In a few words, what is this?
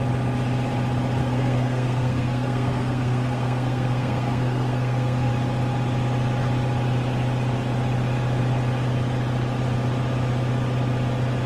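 machine motor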